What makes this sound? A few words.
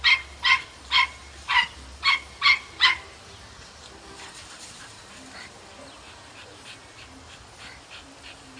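dog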